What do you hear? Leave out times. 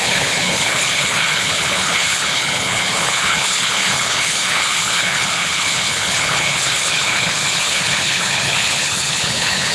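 Saab 37 Viggen's Volvo RM8 turbofan running.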